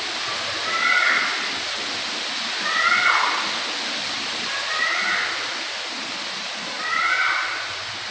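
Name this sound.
cat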